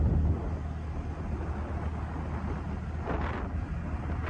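A vehicle driving on a wet road, heard from on board: a steady low engine and road rumble with tyre hiss and wind noise. A brief whoosh comes about three seconds in, and a short click near the end.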